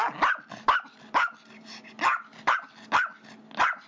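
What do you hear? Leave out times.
Small Chihuahua/Yorkie mix dog barking in play.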